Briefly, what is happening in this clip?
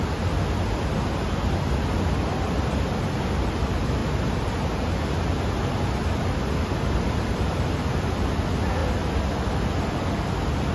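Steady, loud rush of pumped water pouring over the ride surface of an indoor sheet-wave surf machine, without a break.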